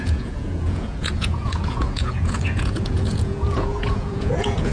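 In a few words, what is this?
rooster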